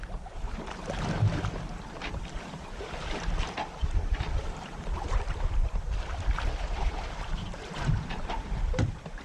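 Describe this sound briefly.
Water hissing and splashing along the hull of a Westsail 32 sailboat moving under sail, with gusts of wind buffeting the microphone.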